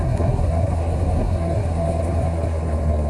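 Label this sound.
aircraft engine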